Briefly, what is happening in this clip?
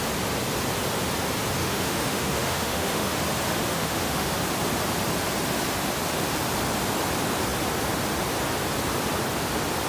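Muddy river in flood rushing past: a steady, loud, unbroken rush of churning water.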